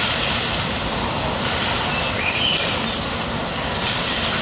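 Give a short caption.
Outdoor tree-canopy ambience.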